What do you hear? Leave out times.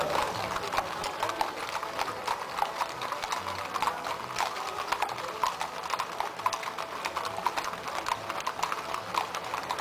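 Many horses' hooves clip-clopping on a paved street: a dense, steady run of overlapping hoof strikes as a line of riders walks past.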